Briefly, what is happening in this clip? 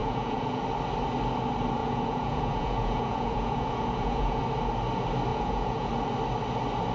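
T-45 Goshawk jet trainer in flight: the steady whine of its Rolls-Royce Adour turbofan mixed with rushing air, holding a constant pitch and level throughout.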